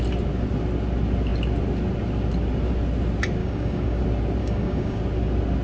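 Lemons being juiced, with wet squishing and juice dripping over a steady low hum, and a few small clicks, the sharpest about three seconds in.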